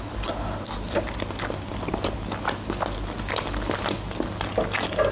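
A person chewing a piece of sausage with the mouth closed, close to the microphone: a steady run of many small mouth clicks.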